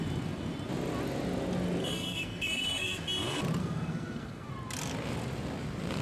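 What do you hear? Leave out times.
A procession of many motorcycles riding slowly past, with engines revved over and over so the pitch keeps rising and falling.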